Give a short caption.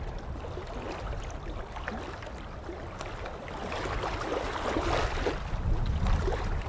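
Oil pastel rubbing across paper in faint, scratchy strokes that swell several times, most strongly in the later part.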